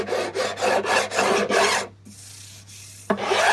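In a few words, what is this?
file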